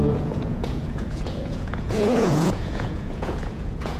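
A zipper pulled once in a quick half-second stroke about two seconds in, its rasp wavering in pitch with the pulling speed.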